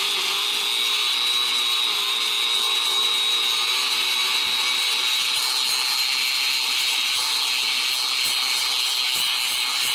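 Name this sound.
angle grinder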